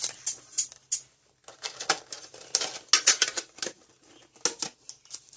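Handling noise as foil Pokémon booster packs are taken out of a metal collector tin: irregular light taps, clicks and rustles, busiest in the middle.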